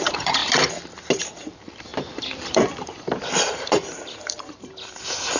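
Close-miked eating sounds: chewing rice and soup, with a few sharp clinks of metal spoons against stainless steel bowls.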